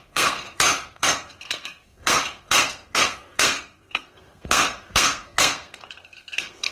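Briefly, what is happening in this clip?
Hand hammer striking the top of a blacksmith's guillotine tool, forging a tenon on a red-hot iron bar between its dies.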